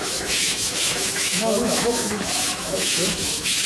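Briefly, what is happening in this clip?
Long-handled floor brush scrubbing a wet tiled floor in quick, even strokes.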